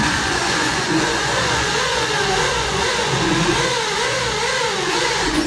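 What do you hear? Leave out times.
Corded electric drill boring an 8 mm hole into a plastered wall for a wall plug. The motor runs at full speed, its pitch wavering up and down as the bit bites under load.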